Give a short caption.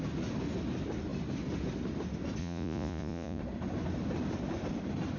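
Freight train's tank cars and covered hopper cars rolling past close by: a steady rumble and clatter of steel wheels on rail, with the clickety-clack of wheels over rail joints.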